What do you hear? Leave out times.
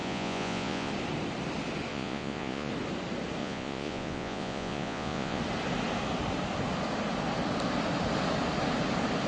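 Pacific Ocean surf breaking and washing up a sandy, rocky beach.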